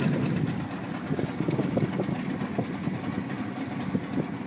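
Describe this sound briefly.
Wind buffeting the microphone over open water.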